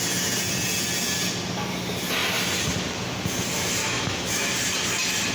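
Workshop background noise: a steady low hum under a hiss that swells at times, about two and a half and four and a half seconds in.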